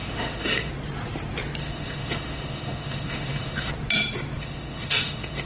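Ceramic soup spoon clinking sharply against a ceramic bowl about three and a half seconds in, with a short ring, and a lighter tap about a second later. Quieter sipping from the spoon near the start.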